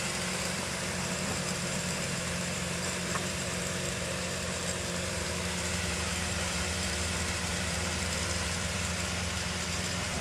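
Ford Bronco II's engine running steadily at low revs, with no rise or fall in pitch.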